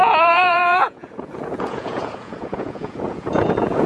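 A rider on a moving roller coaster lets out a long, wavering whoop for about a second, which cuts off sharply. Then comes the rushing of wind on the microphone and the rumble of the coaster train running along its track, growing louder near the end.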